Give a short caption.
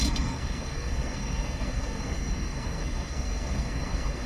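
Camp stove running under a fry pan of noodles and sauce.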